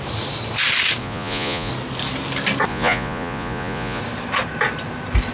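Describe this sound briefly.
Metal tongs clicking in pairs against the Big Green Egg's grill grate.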